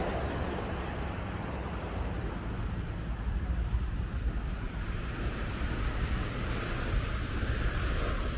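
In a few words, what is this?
wind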